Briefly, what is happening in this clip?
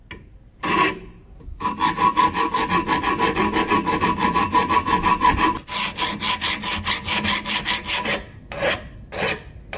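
Metal hand file scraping back and forth across a wrought iron screwdriver blade held in a bench vise. After a quiet start the strokes come fast and close together with a steady ringing tone over them.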